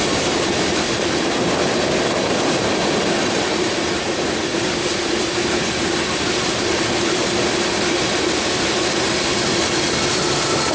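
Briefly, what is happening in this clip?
Union Pacific freight train of covered hopper cars rolling past at speed: a continuous, even rush of wheels and rail noise, with a steady tone running through it.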